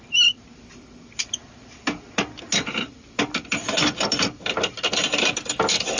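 Metal Marcel curling irons clicking and clinking as they are handled against each other and their holders, a rapid string of light knocks starting about one and a half seconds in.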